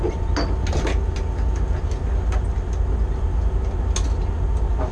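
Steady low rumble of a party boat's engine running, with a faint steady whine over it and scattered light clicks.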